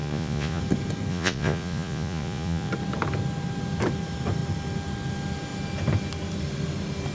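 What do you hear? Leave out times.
Steady low hum of a parked airliner's cabin air system, with a few faint steady whining tones over it. Scattered clicks and knocks break in.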